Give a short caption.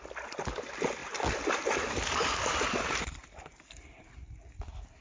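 Two dogs, a Great Pyrenees and a pyredoodle, splashing and churning through shallow muddy pond water as they play-fight.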